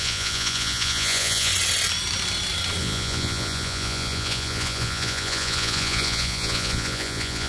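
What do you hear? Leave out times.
Cordless drill spinning a rotary dryer-vent cleaning brush on flexible rods inside the dryer vent duct to clear out lint. The motor whines steadily with the rods and brush scraping in the duct.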